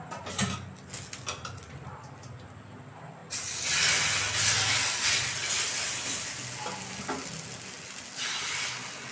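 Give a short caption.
Thin rava dosa batter sizzling on a hot, oiled dosa tawa as it is poured on from a ladle.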